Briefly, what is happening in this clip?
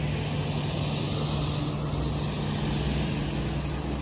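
Natural-gas street sweeper approaching and passing close, its engine running with a steady hum under the hiss of its sweeping gear.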